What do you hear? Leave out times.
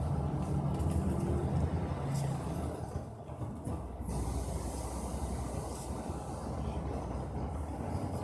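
Engine and road noise inside a moving vehicle's cabin: a steady low rumble as it drives.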